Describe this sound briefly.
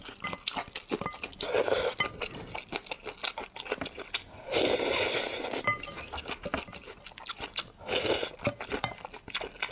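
Close-miked eating sounds: slurping spicy noodle soup, with chopsticks and a wooden spoon clinking and scraping against a ceramic bowl.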